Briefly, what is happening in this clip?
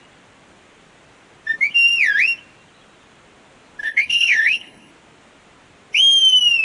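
A sheepdog handler's whistle commands to a young Border Collie: three short identical whistles that dip and rise in pitch, repeating her individual command to go out to the left around the sheep.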